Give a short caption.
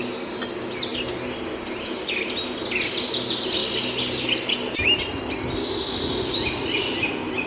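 Tacos frying in oil on a non-stick tawa, with a steel spoon clicking against the pan a couple of times, while birds chirp throughout.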